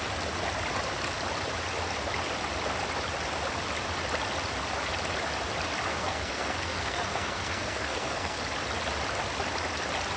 The river flow @ Vrazji prolaz, Skrad.